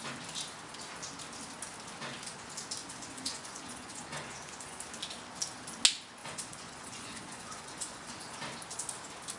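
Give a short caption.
Steady winter rain falling, with individual drops tapping sharply close by throughout.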